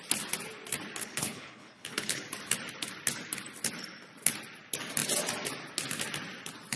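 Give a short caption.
Several basketballs bouncing on a hardwood gym floor as players dribble and shoot, giving a rapid, irregular patter of sharp bounces that echo in the large hall.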